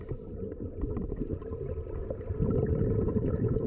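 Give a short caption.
Scuba regulator breathing underwater.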